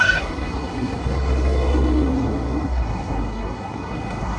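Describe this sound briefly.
Road traffic.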